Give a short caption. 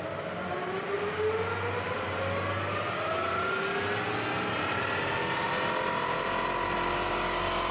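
Bridgeport Series 1 2 HP J-head milling machine running on its freshly rebuilt Vari-Speed drive as the spindle speed is cranked up with the speed-change handwheel.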